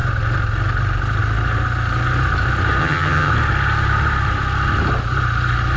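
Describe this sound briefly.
BMW R1200GS Adventure's flat-twin boxer engine running steadily under load, pulling the bike uphill on a rough gravel track.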